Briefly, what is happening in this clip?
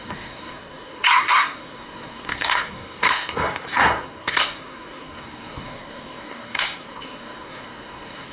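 Flip-up rear sight on an ARP9 gel ball blaster being folded and snapped into place.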